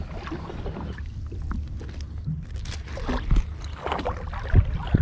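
Shallow seawater sloshing and splashing lightly around a beached aluminium dinghy, with a few scattered light knocks and wind rumbling on the microphone.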